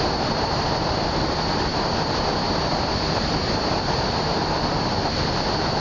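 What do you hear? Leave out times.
Husky A-1C light aircraft in cruise flight: a steady rush of engine and airflow noise on the camera's microphone, with a thin, steady high tone over it.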